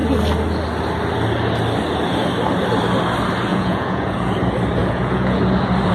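Road traffic: a motor vehicle engine running close by with a steady low hum that shifts pitch about one and a half seconds in, with people's voices in the background.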